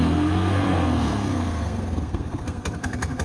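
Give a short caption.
Feishen FA-D300 Chinese 300 cc ATV engine running warm.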